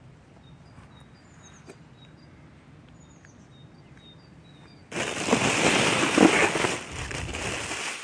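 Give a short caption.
Plastic air-cushion packaging and bubble wrap crinkling and rustling as it is pulled away from new fishing rods in a cardboard box, with many sharp crackles.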